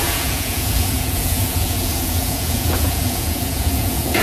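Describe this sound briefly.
Thin-sliced ribeye steak sizzling on a hot flat-top griddle.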